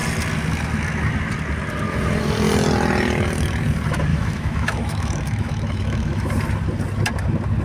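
Car driving along a dirt road: a steady low engine and road rumble, with a few sharp clicks in the second half.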